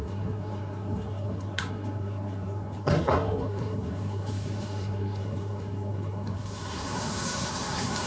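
Kitchen background sounds: a steady low hum, then two sharp knocks a fraction of a second apart about three seconds in. From about seven seconds in, a steady hiss like a running tap comes in.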